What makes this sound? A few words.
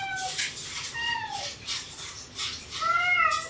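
cat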